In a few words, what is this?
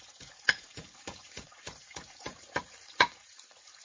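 kitchen work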